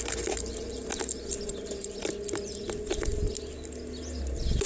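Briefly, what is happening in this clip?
Small birds at a plastic-bottle feeder: wings flapping as they land and take off.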